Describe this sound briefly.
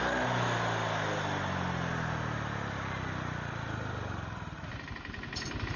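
Honda Vario 125 scooter's liquid-cooled single-cylinder engine running and revved up and down several times.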